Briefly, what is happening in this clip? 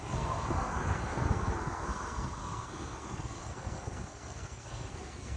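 Outdoor background noise: a steady low rumble.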